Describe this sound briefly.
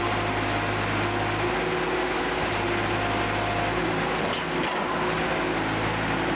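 Mini skid steer loader's engine running steadily while the machine works, with small shifts in its note.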